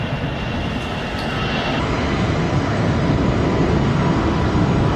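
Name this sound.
jet airliner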